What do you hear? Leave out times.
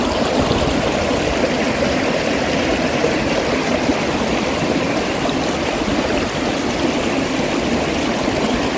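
Shallow creek rapids rushing and trickling steadily over rocks.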